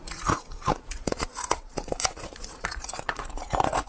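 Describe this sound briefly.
Close-miked crunching and chewing of thin ice and frozen foam ice: dense, irregular crackles and crunches as the ice is bitten and broken up in the mouth, with a few longer, louder crunches.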